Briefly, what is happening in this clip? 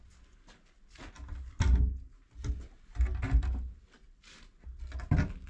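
A series of irregular knocks and thumps with scraping and rustling between them, as of objects being handled and set down.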